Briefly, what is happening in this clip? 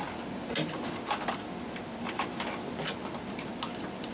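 Scattered light plastic clicks and taps from a 1/16 RC buggy's body shell being pressed back onto the chassis and clipped in place.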